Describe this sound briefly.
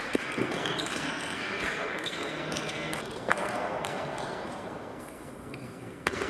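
Table tennis balls being struck with bats and bouncing on tables, a near-constant run of quick clicks from rallies at this and neighbouring tables, with background voices.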